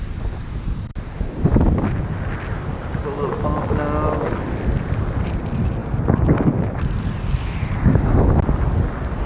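Wind buffeting the microphone in gusts, over the rush of ocean surf on a beach.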